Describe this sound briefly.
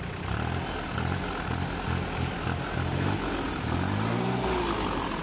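Solis 2516 compact tractor's diesel engine revved in several blips.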